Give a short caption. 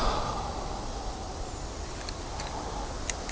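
Knife blade shaving slivers off a thin wooden stick: faint scraping.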